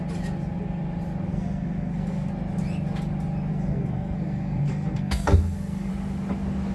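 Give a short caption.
Siemens C651 metro train, its traction motors and inverters running with steady whining tones under the rumble of the car as it slows through an elevated station.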